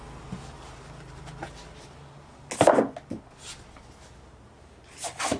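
Books being pushed and slid into place on a bookshelf: a knock at the start, then two short sliding scrapes about three seconds and five and a half seconds in. A low hum stops about two seconds in.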